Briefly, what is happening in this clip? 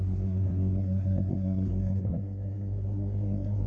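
Suzuki DF20A four-stroke outboard motor running steadily, pushing a small aluminium boat at cruising speed.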